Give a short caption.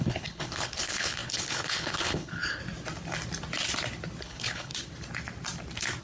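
Plastic card-sleeve pages in a ring binder faintly crinkling and rustling in irregular spells as baseball cards are handled and slid into the pockets.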